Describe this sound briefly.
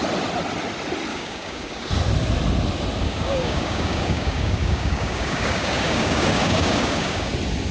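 Small surf waves breaking and washing up a sandy shore.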